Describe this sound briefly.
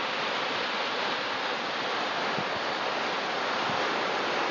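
Ocean surf washing steadily: an even, unbroken hiss.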